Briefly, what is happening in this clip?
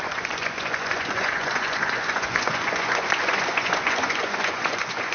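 Audience applauding.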